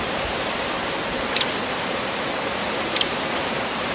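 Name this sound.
ambience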